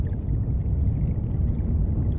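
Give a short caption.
A low, rumbling noise that swells steadily in loudness as it fades in, with a faint crackle of small high sounds over it.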